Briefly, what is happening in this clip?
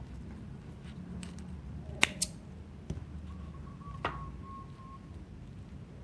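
Small crab-claw snips cutting off leftover nylon beading line: a few sharp snips.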